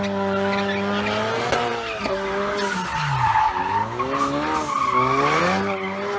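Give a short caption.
Ford Mustang engine held at high revs while the rear tires spin and squeal through a burnout and donuts.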